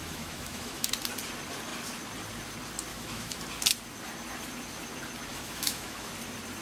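Steady hiss of a gas burner under a pot of simmering bamboo-shoot curry, with a few sharp clicks: a pair about half a second in, the loudest about three and a half seconds in, and one more about five and a half seconds in.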